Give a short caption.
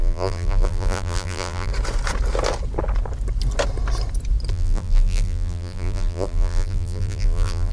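Close-up chewing and biting of soft food, with a black plastic fork scraping and tapping in a black plastic takeout bowl. Many short clicks come throughout, over a steady low hum.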